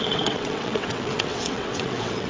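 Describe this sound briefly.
Honey bees buzzing around open hive boxes, a steady low hum.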